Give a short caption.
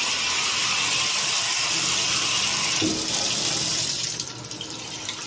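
Toilet flushing.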